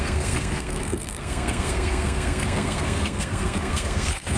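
Low, steady rumble of a vehicle's engine and running noise, heard from inside the cabin.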